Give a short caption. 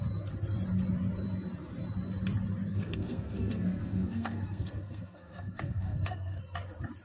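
Metal hand tools clinking and clicking against the cylinder head as a spark plug is fitted into a Bajaj Pulsar 150 engine with a tubular plug spanner.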